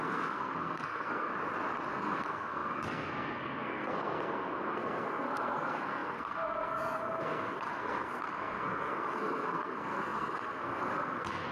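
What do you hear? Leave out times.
Ice rink sound during hockey play: skate blades scraping the ice over a steady hiss, with sharp clacks of sticks and puck now and then.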